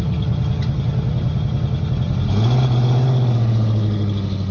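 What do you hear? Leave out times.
1969 Ford Mustang's 351 Cleveland V8 idling steadily through its dual exhaust.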